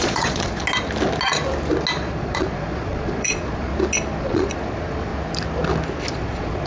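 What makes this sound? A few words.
cutlery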